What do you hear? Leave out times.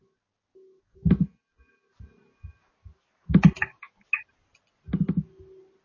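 Clicks and taps on a computer's keys or mouse: about four separate sharp clicks spread out, with fainter ticks between them.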